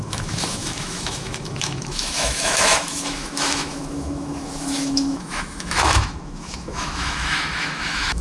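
Kitchen handling noises as a burrito is moved from a frying pan onto a wooden cutting board, with a sharp knock about six seconds in. Near the end comes the scratchy sound of a knife cutting through the toasted tortilla on the board.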